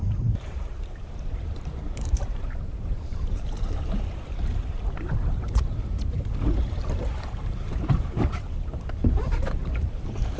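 Wind rumbling on the microphone aboard a boat on open water, with scattered light knocks and clicks.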